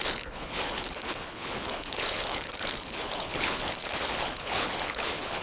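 Spinning reel clicking and ratcheting in irregular spurts as a hooked pike pulls line against the drag.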